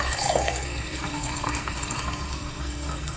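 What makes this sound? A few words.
pouring liquid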